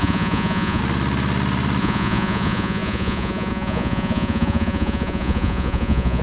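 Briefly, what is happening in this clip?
Small two-cylinder Pasquali 425 tractor engine running steadily.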